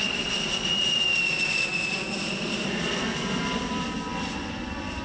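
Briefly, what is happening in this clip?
A-10 Thunderbolt II's twin TF34 turbofan engines as the jet flies past overhead.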